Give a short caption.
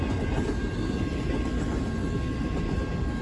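Double-stack intermodal container cars of a freight train rolling past close by: a steady rumble of steel wheels on the rails that does not let up.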